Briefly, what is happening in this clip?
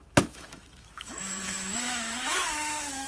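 Clicks and scraping from handling close to the microphone.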